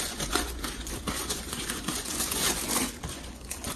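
Packaging and a poster being handled, crinkling and rustling irregularly with many small crackles.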